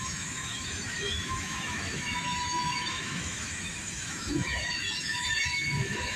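Freight train rolling past with a steady rumble and knocks from its cars, and the steel wheels squealing on the rail in thin high tones.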